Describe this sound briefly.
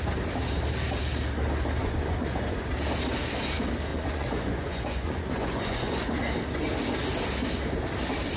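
Passenger train coaches rolling past with a steady rumble and wheel clatter and repeated high wheel squeal.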